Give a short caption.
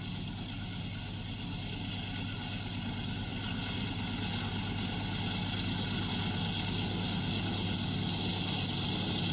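Diesel-electric freight locomotives working at full power, pulling a loaded iron-ore train up a grade, the steady engine drone under a noisier upper layer. The sound swells as they pass.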